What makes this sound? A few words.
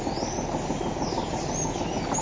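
bird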